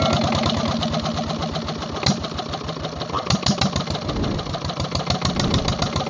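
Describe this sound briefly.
Single-cylinder Peter diesel engine running steadily with an even, rapid knock, just after a new injector nozzle and fuel-pump plunger have been fitted.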